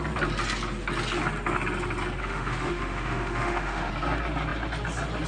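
Portable concrete mixer's engine running steadily at a constant speed.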